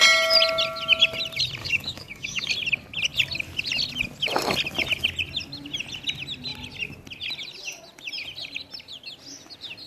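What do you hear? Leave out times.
A flock of young Aseel chickens peeping and chirping while they feed. It is a dense, unbroken chatter of many short, high calls.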